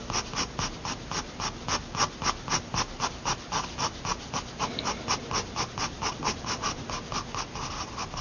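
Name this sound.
pencil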